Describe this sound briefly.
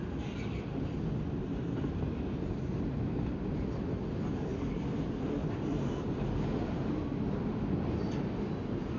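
Freight train's autorack cars rolling past at close range: a steady rumble and rattle of steel wheels on rail.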